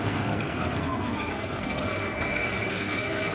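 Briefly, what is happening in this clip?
A motor vehicle running and passing.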